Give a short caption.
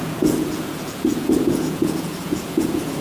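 Marker pen writing on a whiteboard: short strokes and taps at uneven intervals as words are written out.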